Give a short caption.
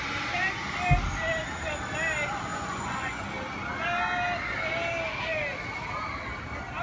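Drop tower ride in action.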